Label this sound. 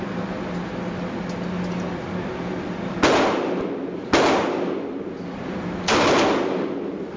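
pistol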